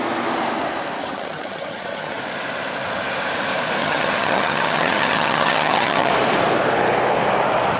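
A four-wheel-drive ute passing at highway speed: a rushing tyre-and-engine noise that builds over several seconds, is loudest about five and a half seconds in, and begins to fade near the end.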